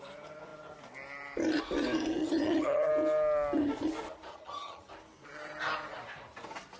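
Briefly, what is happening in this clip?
A pig calling several times in a row.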